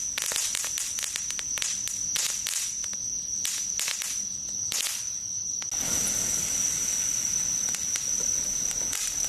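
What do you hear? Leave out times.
Firework fountains from a 'Lighthouse' compound of red and green flash fountains burning one after another, with a dense, rapid crackling of popping sparks.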